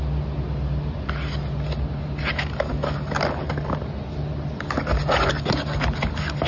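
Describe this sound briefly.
Cardboard box of a speaker crossover network being opened and its circuit board slid out.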